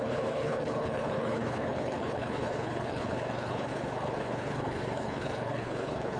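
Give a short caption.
Socata Rallye 180's four-cylinder Lycoming engine and propeller at full climb power.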